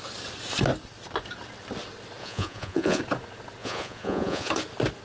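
A few separate sharp knocks and clicks from objects being handled and moved, the loudest about half a second in, with a small cluster near the middle and more near the end.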